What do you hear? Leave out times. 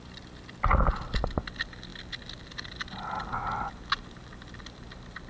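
Egg frying in a small pan over charcoal embers.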